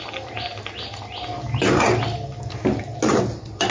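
Metal spatula scraping and stirring chicken pieces in a kadai, mixing in salt, with a few loud strokes from about halfway in. Faint high chirping is heard in the first second or so.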